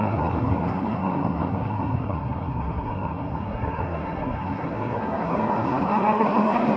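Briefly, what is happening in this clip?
Freight train cars rolling past at speed: steady wheel-on-rail noise that swells and fades several times as the cars go by.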